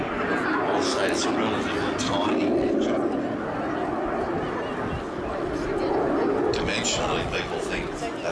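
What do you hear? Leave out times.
BAC Jet Provost T.3A jet trainer flying its display.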